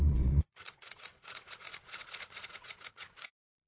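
Road noise inside a moving Nissan NV200 van, a steady low rumble, cuts off abruptly about half a second in. It gives way to a quieter run of rapid, irregular dry clicks lasting about three seconds, then dead silence near the end.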